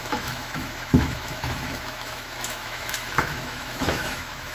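Wooden spatula stirring shrimp and mushrooms in a frying pan, giving a few soft, irregular knocks and scrapes against the pan over a faint steady simmer of the cooking juices.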